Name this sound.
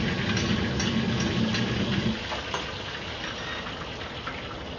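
wok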